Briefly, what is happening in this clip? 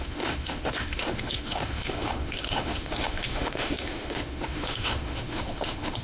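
Close-miked eating by hand: chewing and biting rice and curry, with many sharp mouth clicks and crunches at irregular intervals.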